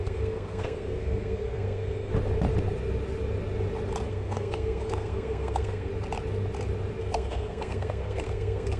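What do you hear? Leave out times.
Zucchini being cored out by hand: faint scraping and small clicks over a steady hum.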